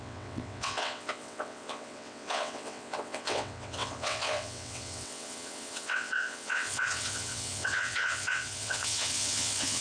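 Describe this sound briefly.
Minced garlic sizzling in hot oil in a frying pan, stirred with a silicone spatula that taps and scrapes against the pan.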